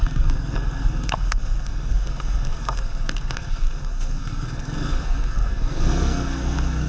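Small motorcycle engine running at low speed over a rough, muddy road, with scattered sharp clicks. The engine note grows stronger about five and a half seconds in.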